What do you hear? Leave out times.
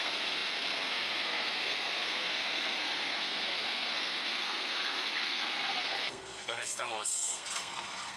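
Loud, steady rush of the Pailón del Diablo waterfall and the white water churning in its rock gorge.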